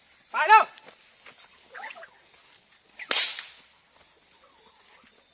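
A horse-training whip cracks once, sharply, about three seconds in, used to drive the horses on. About half a second in comes a short, loud call, the loudest sound here, with a fainter one a second later.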